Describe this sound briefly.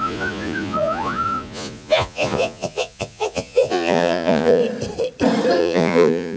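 A short whistled tune of quick stepped notes, ending in a few sliding whistles.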